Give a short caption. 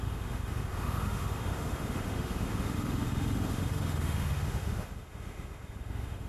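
Harley-Davidson Sportster 883 Superlow's air-cooled 883 cc V-twin running in slow traffic, heard from the rider's seat.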